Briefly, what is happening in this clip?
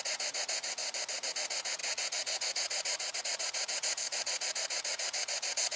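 Spirit box sweeping through radio stations: loud, rapidly chopped static hiss in quick, even pulses.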